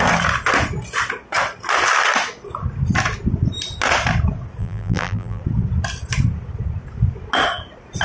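Small terracotta clay cups and pieces of chalk being handled in a plastic tub: a series of sharp clinks and knocks, some with a short ring, over low scraping and rubbing.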